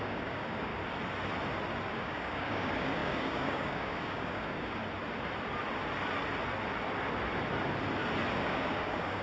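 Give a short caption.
Ocean surf.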